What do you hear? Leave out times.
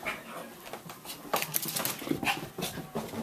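Small dog playing with a sock, making dog sounds, with many irregular clicks and scuffles as it runs and shakes it.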